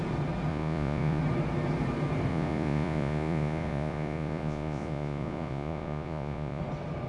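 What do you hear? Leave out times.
Korail class 8200 electric locomotive pulling a passenger train away from a station platform.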